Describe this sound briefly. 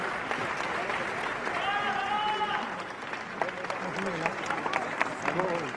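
Large theatre audience applauding steadily, with voices calling out over the clapping.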